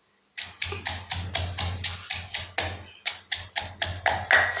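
Wooden pestle pounding dried chilies and spices in a clay mortar, steady strokes about four a second, starting about half a second in, with a brief break near three seconds.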